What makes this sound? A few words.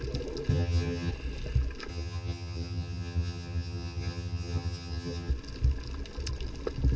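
scuba bubbles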